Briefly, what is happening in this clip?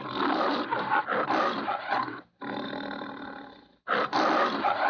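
Lion roaring on the MGM studio logo, heard as two loud roars.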